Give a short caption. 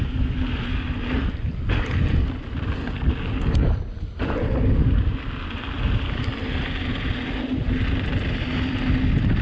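Wind buffeting the camera microphone over the rumble of a mountain bike's tyres rolling fast down a dirt singletrack, with a few brief lulls.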